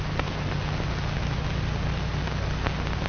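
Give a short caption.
Background noise of an old optical film soundtrack: a steady hiss over a low hum, with a few faint crackles.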